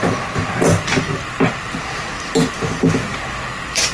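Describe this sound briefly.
About a dozen faint, scattered clicks and taps of small plastic parts being handled: a roll of insulation tape and a plastic wire-harness plug moved and set down on a workbench.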